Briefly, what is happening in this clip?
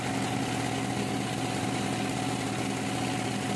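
Large band sawmill running as its blade saws through a big log: a steady machine drone with several held tones.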